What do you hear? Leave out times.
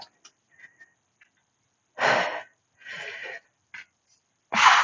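A woman's heavy breathing under load during kettlebell farmer squats.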